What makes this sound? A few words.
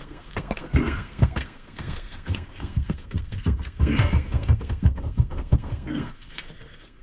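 hose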